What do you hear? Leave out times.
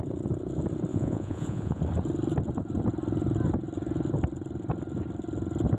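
Motorcycle running steadily along a road, its engine hum mixed with road noise and wind rumbling on the microphone.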